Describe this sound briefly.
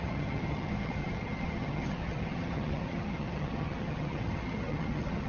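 Steady rushing air and low hum of a Boeing 777-300ER's cabin ventilation while the aircraft waits to depart, with a faint thin whine running through it. A few short paper rustles come from a seat-guide booklet being handled.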